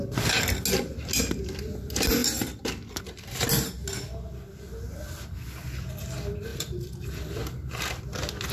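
Tools and fittings being handled during plumbing work: a handful of sharp clicks and short scrapes in the first four seconds, the loudest a little past two seconds in, then only low background noise.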